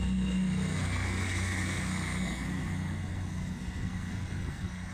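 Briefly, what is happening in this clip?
ScotRail Class 158 diesel multiple unit pulling away and receding.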